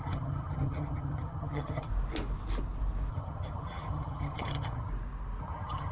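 Steady low rumble with a few sharp knocks and taps as mini-split refrigerant hoses are handled and pushed up through a hole in the floor.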